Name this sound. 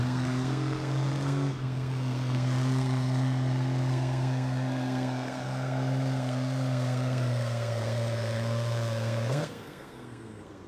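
tractor engine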